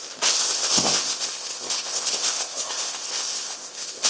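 Clear plastic bag crinkling and rustling as a carrying case wrapped in it is handled, a dense, continuous crackle.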